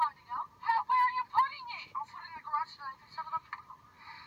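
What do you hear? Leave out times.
Thin, tinny voices of people arguing, played back from a video through a phone speaker.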